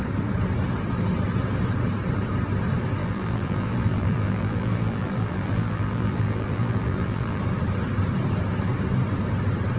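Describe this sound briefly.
Steady low background hum.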